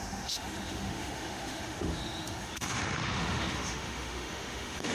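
Consumer aerial firework going off: a sharp bang just before three seconds in, trailing off in a rumble for about a second, then a second sharp crack about two seconds later.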